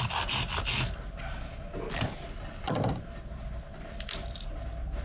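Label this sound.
knife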